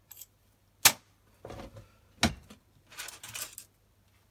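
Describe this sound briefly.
Small steel tools and parts clicking, tapping and rattling against a dividing head during hand assembly: scattered clicks and short metallic rattles.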